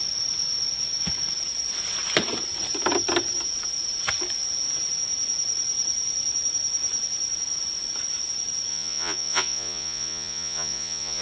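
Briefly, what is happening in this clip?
A steady, high-pitched insect drone, one unbroken tone, with scattered knocks, clacks and rustles from bamboo poles being handled and fitted against a tree trunk.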